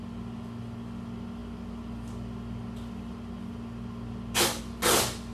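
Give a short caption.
Duct tape pulled off the roll in short rips while sealing a cardboard box.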